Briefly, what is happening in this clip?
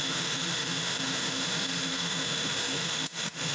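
Weiler capstan lathe running a cycle on a bar held in an ER collet chuck, with turret tools cutting at the bar end: loud, steady machine noise with a hum of steady tones.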